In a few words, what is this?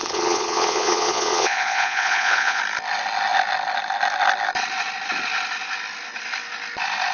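wood lathe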